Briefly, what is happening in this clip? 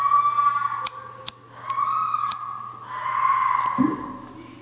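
A teenage girl shrieking in the flat upstairs, heard muffled through the ceiling: three long, high, held screams, with a few sharp knocks between them.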